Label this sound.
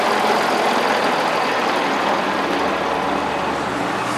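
bus engine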